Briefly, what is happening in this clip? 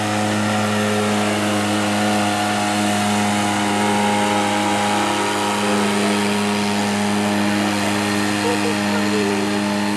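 ATV engine running hard at steady, high revs under load while dragging a weight-transfer pulling sled.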